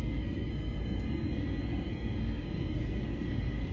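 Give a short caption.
Airbus A320 jet engines heard inside the cabin from a seat beside the engine during the climb after takeoff: a loud, steady low roar with a steady high whine on top.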